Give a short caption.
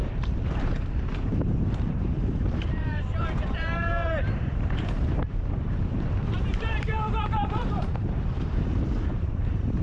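Wind rushing over the camera and a mountain bike rattling and knocking as it descends rough, rooty dirt trail at race speed.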